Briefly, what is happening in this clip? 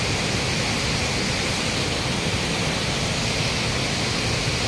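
River in flood, fast water rushing past in a steady, unbroken rush of noise.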